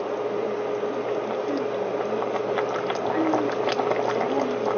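Spicy Korean braised chicken stew (dakbokkeumtang) boiling in a pot: steady bubbling with many small pops, over a steady hum.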